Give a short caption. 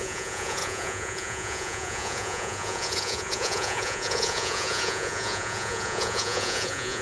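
Scale RC crawler trucks' electric motors and gearboxes whining as they crawl over logs and roots.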